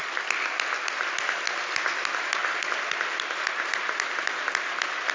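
Audience applauding, with one person's claps close to the microphone standing out at a steady pace of about three a second from about half a second in.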